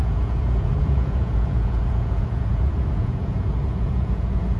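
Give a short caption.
Steady low rumble of a Mercedes-Benz taxi's engine and tyres on the road, heard from inside the cabin while cruising.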